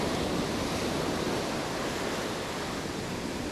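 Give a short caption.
Rough sea surf breaking and washing up a sandy beach: a steady, continuous rush of waves.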